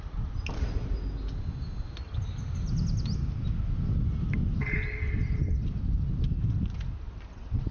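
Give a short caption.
Outdoor street ambience dominated by wind rumbling on the microphone.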